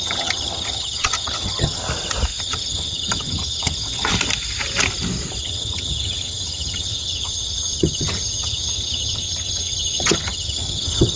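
Steady, high-pitched insect chorus, with scattered sharp clicks and knocks over it, the loudest about a second in.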